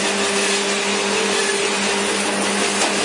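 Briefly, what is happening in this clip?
Electric band-type bone saw running with a steady motor hum and whirring noise.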